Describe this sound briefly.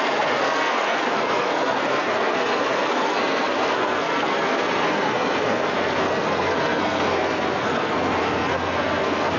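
Fast mountain river rushing over rocks in whitewater rapids: a steady, loud wash of running water.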